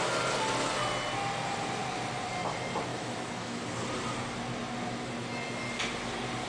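Small motor scooter engine running at low speed as the scooter rides slowly along, with a steady hum and a few short sharp clicks.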